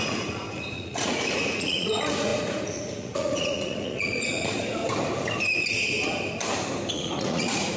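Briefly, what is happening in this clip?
Badminton rackets striking a shuttlecock during doubles rallies: sharp cracks at irregular intervals, echoing in a large hall, with players' voices calling out between shots.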